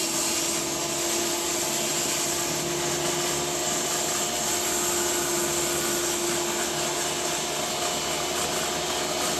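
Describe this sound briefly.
Makita MLT100 table saw running with a steady motor whine while ripping a long softwood structural board lengthwise, the board fed slowly through the spinning blade.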